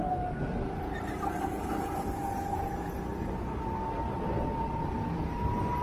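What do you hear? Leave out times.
Go-kart engine running at speed.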